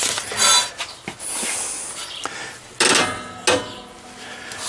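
Two sharp clunks a little over half a second apart, the first ringing briefly, from parts of a 2x72 belt grinder being handled as an abrasive belt is fitted and tensioned. There is no motor sound: the grinder is not yet running.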